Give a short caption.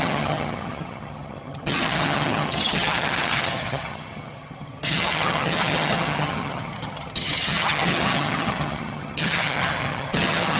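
Aerial fireworks display.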